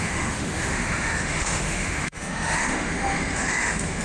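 Crows cawing over steady outdoor background hiss, with a sudden brief dropout about two seconds in.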